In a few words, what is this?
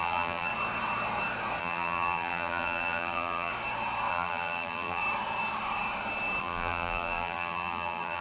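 electric motor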